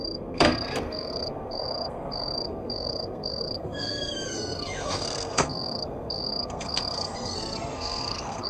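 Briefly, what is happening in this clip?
Night ambience of crickets chirping in an even pulsing rhythm.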